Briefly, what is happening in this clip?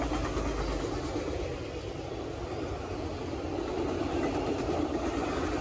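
Autorack freight cars rolling past: a steady rumble of steel wheels on the rails, rising and falling in loudness as the cars go by.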